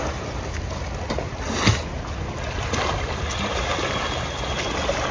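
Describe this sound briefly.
A backstroke swimmer's arms splashing through pool water over a steady watery hiss.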